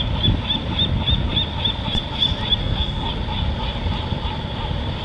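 Outboard motor of a small fishing panga running at a distance over low wind and water noise. Through the first half a rapid series of short high chirps, about four a second, sounds over it.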